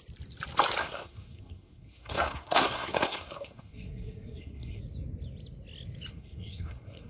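A caught fish thrashing in a plastic basin of water, splashing in two loud bursts. After that, birds chirping faintly over a low background hum.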